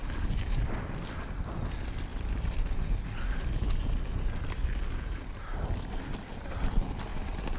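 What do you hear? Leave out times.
Wind buffeting an action camera's microphone over the rolling and rattling of a Yeti SB150 mountain bike's tyres and frame on a rough dirt trail.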